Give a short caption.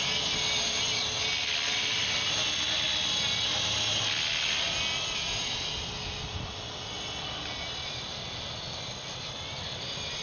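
Walkera V400D02 electric RC helicopter in flight.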